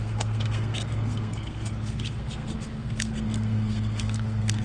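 Small clicks and light scrapes of hands working a plastic wiring connector and hose loose from a car fuel pump assembly, over a steady low hum.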